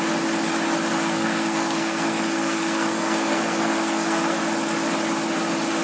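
Aquarium pump running: a steady electric hum over a constant hiss of water and rising air bubbles.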